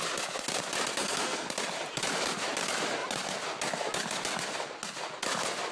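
A line of shotguns firing at once in a dense, overlapping barrage of sharp shots, several a second.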